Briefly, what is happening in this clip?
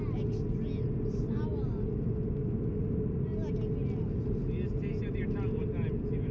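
Steady low road and engine rumble of a moving car, heard from inside the cabin, with faint voices now and then.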